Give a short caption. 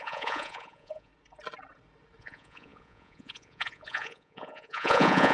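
A hand sloshing and scooping water and wet sand in a small water-filled hole, in irregular splashes with quiet gaps between them.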